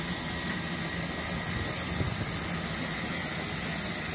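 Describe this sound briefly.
DB class 23 steam locomotive 23 058 standing with steam up: a steady hiss of steam with a constant high whine over it.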